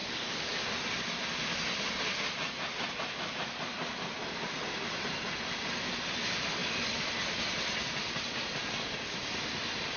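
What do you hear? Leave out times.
Freight cars of a mixed manifest train rolling past close by: a steady noise of steel wheels running on the rails, with occasional clicks.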